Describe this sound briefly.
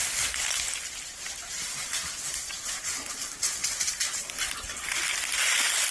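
Footsteps crunching and rustling through dry fallen leaves on sandy, rocky ground.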